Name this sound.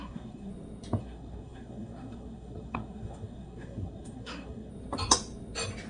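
clicks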